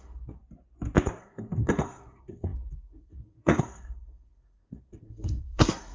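Pneumatic stapler firing staples into wood: about five sharp shots at irregular intervals, some followed by a short hiss of air, with fainter knocks of the tool and boards between.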